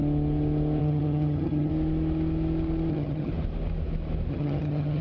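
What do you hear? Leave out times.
1979 Volkswagen Golf GTI's four-cylinder engine heard from inside the cabin under race driving.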